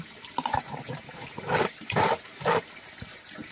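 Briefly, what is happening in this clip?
A clear plastic inner lid being pressed down onto the mouth of a large glass jar.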